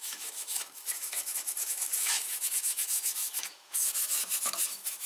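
Toothbrush bristles scrubbing the top of a Porsche 944 camshaft housing in rapid back-and-forth strokes, a dry scratchy hiss that pauses briefly just before three and a half seconds in, then resumes.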